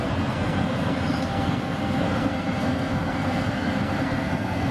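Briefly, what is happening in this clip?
Yanmar 850 rice combine harvester running steadily under load as it cuts and threshes rice: an even, unbroken machine drone with a faint held whine over it.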